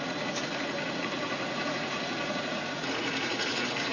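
Hot-air desoldering station running steadily, its blower sending hot air onto a chip on a hard-drive circuit board to melt the solder under it.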